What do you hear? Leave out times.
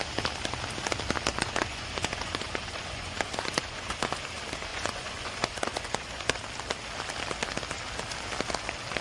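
Spring rain falling on a pond of broad lotus leaves.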